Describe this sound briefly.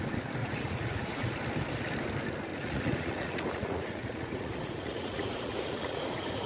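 Wind on the microphone and traffic noise while riding on a wet road.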